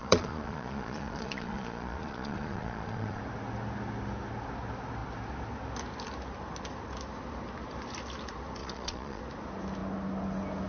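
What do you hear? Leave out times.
Plastic packaging of a self-heating rice meal is handled.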